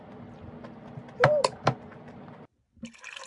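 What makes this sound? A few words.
liquid pouring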